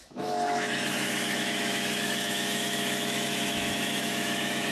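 Pressure washer running steadily, its motor and pump humming under the hiss of a foam-cannon spray, the hiss shifting slowly in pitch as the lance moves along the car. All sound breaks off for a moment just after the start, then resumes unchanged.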